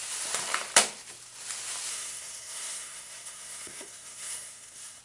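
Thin plastic packaging crinkling and rustling as it is handled, with one sharp click about a second in; the crinkling fades to quieter handling noises in the second half.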